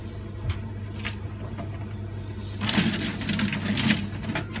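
Kitchen items being handled by hand at the sink: a couple of light clicks, then about a second and a half of rustling and scraping, over a steady low hum.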